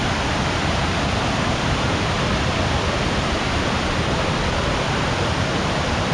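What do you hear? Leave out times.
Steady rushing of water pouring down the Kuang Si Falls cascades, an even, unbroken noise.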